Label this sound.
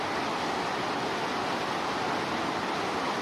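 flowing water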